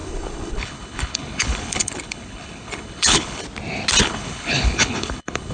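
Survival-kit fire striker scraped over a cotton tinder bundle to throw sparks: one faint stroke, then two louder, short sharp scrapes about a second apart.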